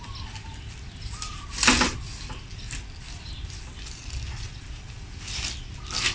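Green coconut leaf strips rustling as they are pulled and threaded through a woven hat brim, in a few brief rustles, the loudest about two seconds in.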